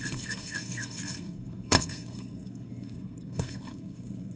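A metal fork scraping and clinking against a stainless steel saucepan while tossing rice noodles in sauce. There are quick, even scraping strokes at first, then one sharp clink about two seconds in and a lighter one a little later.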